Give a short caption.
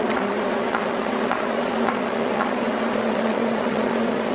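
Diesel engine running steadily at idle, a constant mechanical drone with a steady low hum.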